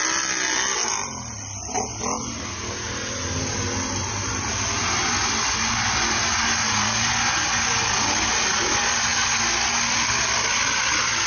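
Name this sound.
ATV engine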